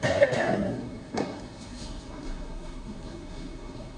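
A short, loud cough-like burst from a person's voice, followed by a single sharp knock about one and a half seconds in, then faint scattered scuffs of movement on the training mats.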